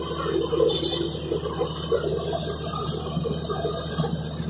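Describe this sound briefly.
Horizontal directional drilling rig running: a steady engine hum with irregular mechanical rattle over it.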